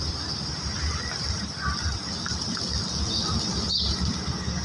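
Steady, high-pitched chirring of insects such as crickets, with one short bird chirp about four seconds in.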